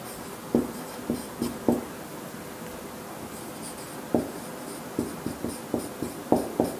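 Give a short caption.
Marker pen writing on a whiteboard: short, faintly squeaky strokes in quick clusters.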